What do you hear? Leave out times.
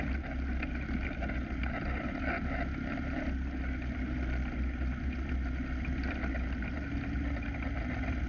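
Polaris ATV engine running steadily while riding a dirt trail, picked up by a camera mounted on the machine itself, with a heavy low rumble throughout.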